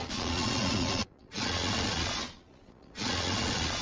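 Table saw cutting wood: a loud, steady noise over a low motor hum, in three stretches, each broken off by a short silence.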